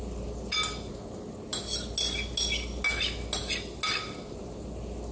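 A metal spoon tapping and clinking against a glass mixing bowl as the last of the beaten egg is scraped out over the frying pan: a series of sharp, briefly ringing clinks, more closely bunched near the end.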